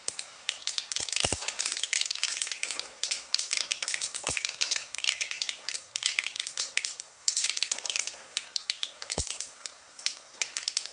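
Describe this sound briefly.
Anarsa, a sesame-topped rice-flour dough patty, deep-frying in hot oil.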